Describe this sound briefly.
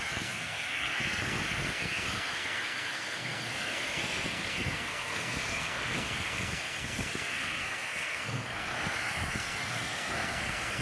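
Steady loud hiss of steam blowing from the open cylinder drain cocks of NSW 36 class steam locomotive 3642, clearing water from the cylinders as it gets under way.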